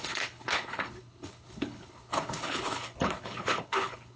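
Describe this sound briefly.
A small cardboard box being handled, set down and opened by hand: irregular sharp knocks, taps and scrapes of cardboard as the box and its flaps are moved.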